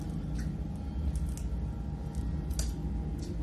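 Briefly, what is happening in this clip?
Cooked shrimp shell crackling as fingers peel it off: a scattering of small, sharp clicks.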